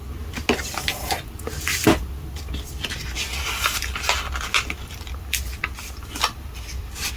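A sheet of paper being handled and folded on a tabletop: faint, scattered rustles and light taps, a more distinct one about two seconds in.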